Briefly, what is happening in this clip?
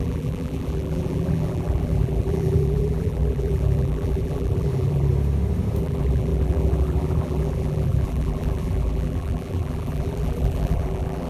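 Cummins L9N natural-gas engine of a New Flyer Xcelsior XN40 transit bus running under load as the bus pulls through an intersection and gathers speed, heard inside the cabin, its pitch rising and falling.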